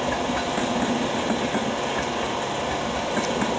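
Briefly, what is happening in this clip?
Passenger train behind a class 350 electric locomotive rolling over rail joints and points.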